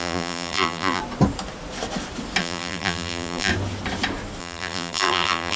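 Screwdriver levering the plungers of a diesel engine's fuel injection pump to prime it with fuel, giving a series of irregular sharp metallic clicks, the loudest about four and a half seconds in.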